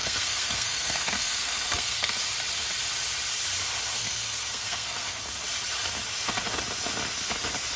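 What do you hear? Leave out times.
Oxy-acetylene cutting torch hissing steadily as its oxygen jet burns through steel plate.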